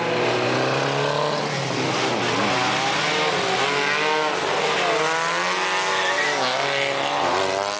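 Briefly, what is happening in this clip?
Small-engined rally cars of the under-1600cc class racing past at speed, one after another. Their engines rev hard, and the pitch climbs and drops through gear changes as each car goes by.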